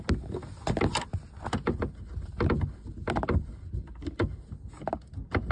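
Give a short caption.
Clicks and knocks of hard plastic car dashboard trim being handled by hand.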